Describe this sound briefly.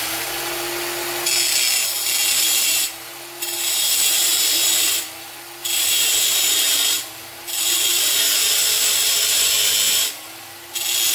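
Angle grinder running and pressed again and again against the edge of a metal pulley that spins on its bearing in a vise.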